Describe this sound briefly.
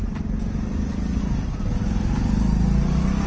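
Motorcycle engine running as the bike rides past close by.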